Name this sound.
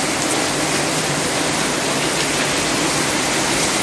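rain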